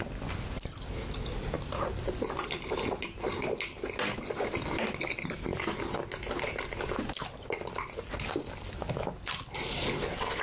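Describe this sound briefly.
Close-miked ASMR chewing and mouth sounds of someone eating soft strawberry desserts, with irregular sharp wet smacks and clicks.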